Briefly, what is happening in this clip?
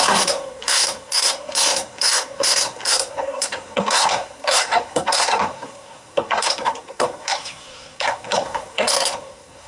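Ratchet socket wrench clicking in short runs of strokes as the nuts on a water heater's heating-element flange are tightened in a cross pattern.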